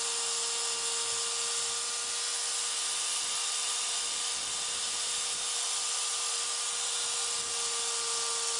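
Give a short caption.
Chicago Electric finger sander, a small electric belt file, running steadily with a constant whine while its narrow belt sands carved wood, with a hiss of abrasive on wood.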